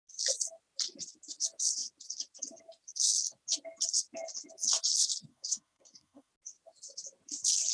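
Gloved hands pressing and smoothing glue-soaked newspaper pieces onto a papier-mâché volcano: irregular, crisp crinkling and rustling of wet paper and plastic gloves, with a quieter stretch just past the middle.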